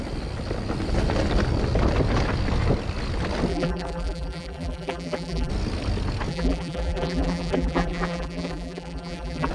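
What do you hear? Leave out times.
Mountain bike ridden fast down a dirt woodland trail: wind rumbling on the microphone, tyres running over dirt and leaves, and the bike's chain and frame rattling over bumps, with many short clicks and knocks.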